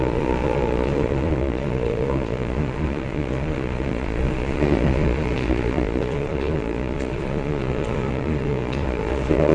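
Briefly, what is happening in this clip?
Passenger train running, heard from inside the carriage: a steady rumble of wheels on rail.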